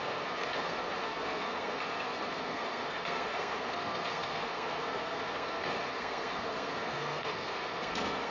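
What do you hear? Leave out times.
Fire engine running steadily to drive its pump.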